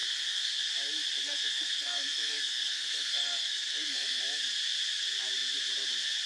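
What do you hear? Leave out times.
Steady, high-pitched drone of a chorus of insects, even and unbroken throughout, with faint indistinct voice-like sounds low underneath.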